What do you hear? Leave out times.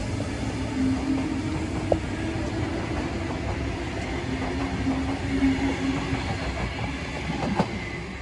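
Electric double-deck suburban train running along the track away from the footbridge.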